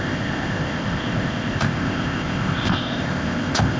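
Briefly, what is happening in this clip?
Chef's knife slicing green chillies on a cutting board: irregular sharp knocks of the blade striking the board, a few at a time with pauses between, over a steady mechanical hum.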